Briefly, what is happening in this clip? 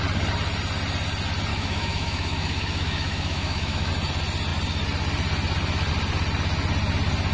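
Band sawmill running steadily: the stationary engine that drives it drones without a break, with the noise of the band blade cutting lengthwise through sengon wood on top.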